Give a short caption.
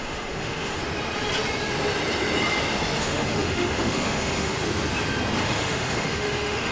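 Double-stack intermodal container cars of a freight train rolling past, a steady rumble of steel wheels on rail.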